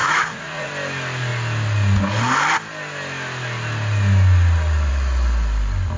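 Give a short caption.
Alfa Romeo Giulia Quadrifoglio's 2.9 twin-turbo V6 through a Ragazzon stainless-steel sport exhaust with electric valves, revving up again and again. Each climb in pitch ends in a sharp crack as the revs drop.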